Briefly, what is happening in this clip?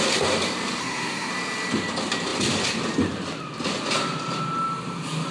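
Automated side-loader garbage truck collecting a recycling cart: the hydraulic arm whines as it lifts and lowers, with repeated sharp clanks and bangs of the cart shaken against the hopper.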